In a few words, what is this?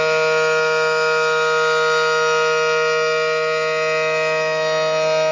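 tornado siren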